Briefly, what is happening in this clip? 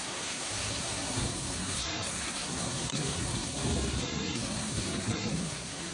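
Heavy rain and fast floodwater rushing down a flooded street, a steady dense noise.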